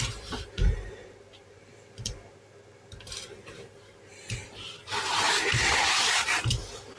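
A few faint clicks of a computer mouse and keyboard, then a soft hiss lasting about a second and a half, starting about five seconds in.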